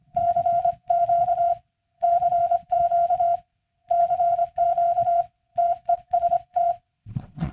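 Morse code from a Raspberry Pi code practice oscillator: a steady sine-shaped tone from its speaker, keyed on and off in quick dots and dashes in four runs with short pauses between. The keying arrives remotely as MIDI note-on and note-off packets over Wi-Fi.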